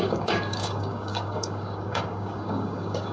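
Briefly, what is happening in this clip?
A utensil clinking against a cooking pot as chicken curry is spooned onto a layer of parboiled rice for biryani.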